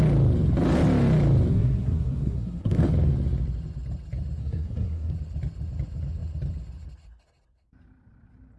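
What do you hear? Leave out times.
Motorcycle engine running and revved in a series of throttle blips.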